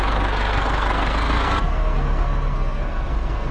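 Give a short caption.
Ford 5600 tractor's three-cylinder diesel engine running steadily at low revs, heard from inside the cab.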